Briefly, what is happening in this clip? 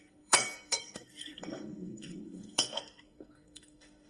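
Metal spoon and fork clinking and scraping against a glass plate in many short, sharp clicks.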